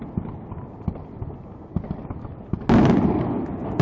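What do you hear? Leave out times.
Aerial firework shells bursting in rapid volleys: many sharp bangs and crackles over a deep, continuous rumble.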